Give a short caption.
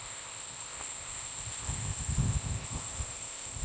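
Insects trilling steadily in the grass, a constant high-pitched buzz.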